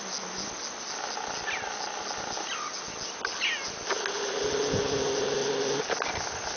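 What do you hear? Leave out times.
Steady high-pitched insect chorus with a fast pulsing shrill. It is broken by a few sharp clicks, while a low hum comes and goes.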